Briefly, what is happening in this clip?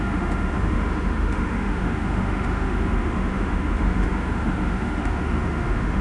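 Steady background hum with a low rumble and a few constant tones, broken by a handful of faint clicks.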